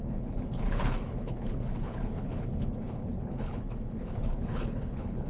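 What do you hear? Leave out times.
Steady low rumble of a vehicle driving on a dirt road, heard from inside the cab, with a few light rattles and clicks now and then.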